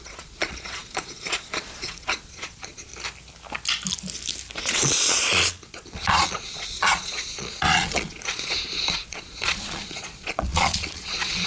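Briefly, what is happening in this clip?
Close-miked chewing of a mouthful of steak burrito filling with rice and lettuce, a steady run of short clicks and crunches.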